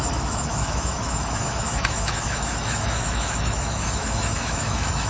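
Steady night-time outdoor background: a low rumble with insects chirping faintly, and a couple of faint clicks about one and a half seconds in.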